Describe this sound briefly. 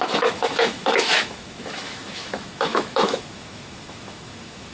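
A spatula scraping and knocking against the inside of a bowl of liquid mould rubber, as rubber is scooped out.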